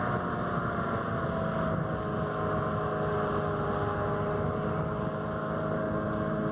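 Hurricane utility cargo hovercraft, driven by a Steyr diesel engine with a hydraulically driven lift fan, running steadily past with a droning hum whose tone falls slowly.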